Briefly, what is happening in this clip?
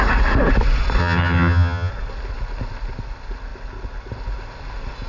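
Wind rushing over the camera microphone during a tandem paraglider flight, a heavy low rumble.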